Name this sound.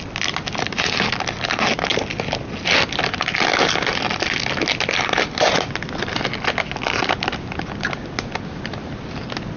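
card pack wrapper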